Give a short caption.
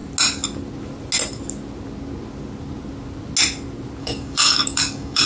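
A metal fork clinking and scraping against a glass bowl of black olives: about a dozen light, scattered clinks.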